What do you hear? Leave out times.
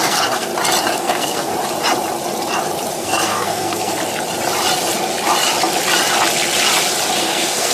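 Oil and pan juices sizzling in a hot wok while a steel wok spatula stirs and scrapes against the metal, over the steady roar of a high-output gas wok burner.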